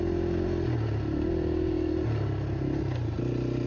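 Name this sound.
ATV engine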